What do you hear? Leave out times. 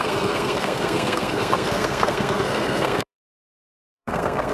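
A wheel rolling over a gravel road.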